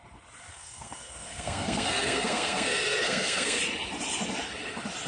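285 series Sunrise Express electric sleeper train passing close through a level crossing: a rushing noise builds and peaks from about one and a half to three and a half seconds in, then gives way to a steady rhythmic clatter of wheels over rail joints.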